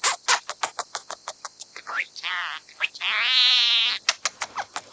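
Scaly-breasted munia singing: a quick run of short clicking notes, then one long buzzy, wavering note of about a second just past the middle, followed by more clicks.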